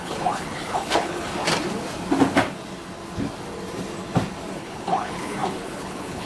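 HP LaserJet MFP M438nda laser multifunction printer warming up after power-on: a run of mechanical clicks and knocks and a few short rising whirs over a steady hum as it initialises.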